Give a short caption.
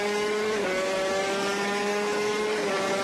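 Honda RS125 two-stroke single-cylinder race engine, heard onboard at speed.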